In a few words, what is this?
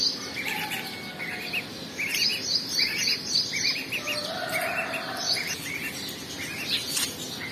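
duckling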